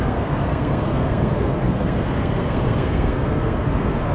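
Steady low background rumble and hiss of a large indoor station hall, with no distinct events standing out.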